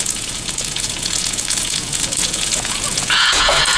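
Food sizzling and crackling softly in a frying pan on a portable gas stove. Near the end, a loud breathy 'kha~' exhale of satisfaction after a gulp of beer.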